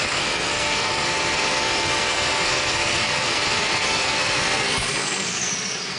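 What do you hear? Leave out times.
Diesel fire pump engine cranked from its manual-crank switch, starting at once and running.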